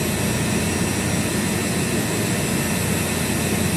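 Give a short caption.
Centrifugal chiller compressor and motor running steadily under load: a constant rushing hum with several steady high-pitched whines over it.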